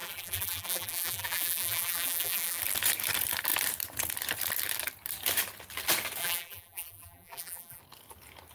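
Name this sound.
chewing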